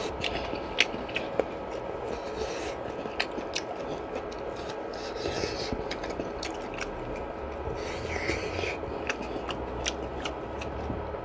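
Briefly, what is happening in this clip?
Close-up eating sounds of fish cake soup: chewing and slurping.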